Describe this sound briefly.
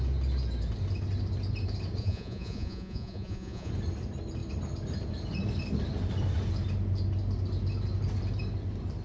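Scania K310UD double-decker bus under way, heard from the upper deck.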